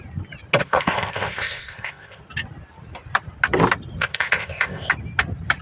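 Handling noises in a wooden fishing boat: a string of sharp knocks and clatter on the wooden hull and thwart, with a couple of brief scraping rustles, while a traíra is being brought aboard.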